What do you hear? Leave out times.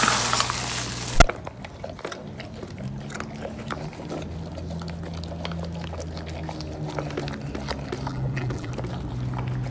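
A clear plastic food-prep glove crinkles and rustles as a hand squishes and mixes shredded chicken, white fish, kibble and steamed vegetables in a steel bowl.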